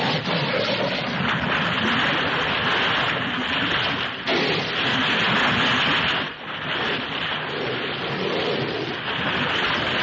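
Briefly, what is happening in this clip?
Dense, steady rush of churning, splashing seawater, like heavy surf breaking, from a dubbed soundtrack's water effects.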